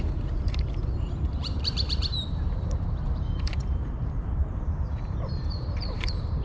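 Birds chirping: a quick run of high notes about two seconds in and a short series of notes near the end, over a steady low rumble, with a few sharp clicks.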